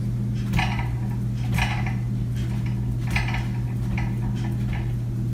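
Hair being hand-stripped from a West Highland white terrier's leg coat: short, dry plucking strokes of hair pulled out, at an uneven pace of about one a second, over a steady low hum.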